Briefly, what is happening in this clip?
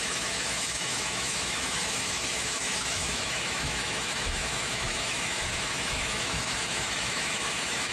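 Beef slices frying in a stainless steel pan on a gas burner.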